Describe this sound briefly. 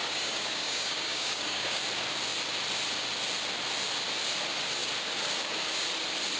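PET bottle crushing and washing line running: a steady mechanical drone with a low hum from its motors and conveyors, mixed with rushing water in the washing tanks.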